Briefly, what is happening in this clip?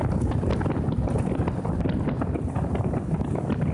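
Heavy wind buffeting on the microphone of a moving vehicle, over the vehicle's running and road noise.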